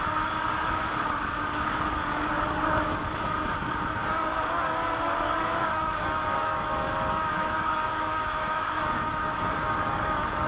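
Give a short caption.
Drone's electric motors and propellers whining steadily in flight, the pitch of the whine drifting a little up and down, over a low rumbling noise.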